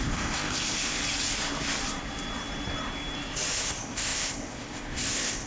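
HVLP paint spray gun spraying primer: a softer hiss early, then four short, loud trigger bursts of hissing spray, each under half a second, over a steady low hum.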